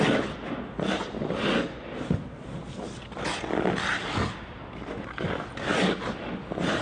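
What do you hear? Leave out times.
Hockey goalie's skate blades scraping and carving the ice in repeated bursts.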